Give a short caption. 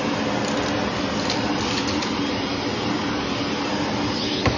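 Vacuum cleaner running steadily on carpet, a constant motor hum with a whoosh of suction as it is pushed back and forth.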